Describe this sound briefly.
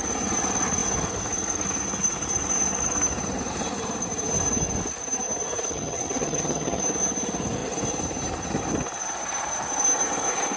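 Helicopter hovering low, its rotor noise carrying a steady high-pitched turbine whine.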